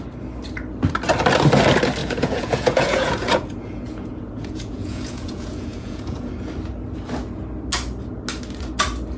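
Kitchen scissors cutting dry oven-ready lasagna noodles: a crackling, snipping cut from about a half to three and a half seconds in. A few sharp clicks follow near the end.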